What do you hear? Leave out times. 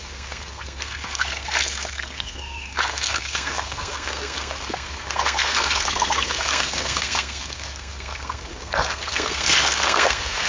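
Shallow muddy water splashing and trickling in short, irregular bursts as bare feet wade through it and a woven bamboo basket is pushed down through water hyacinth, with leaves rustling.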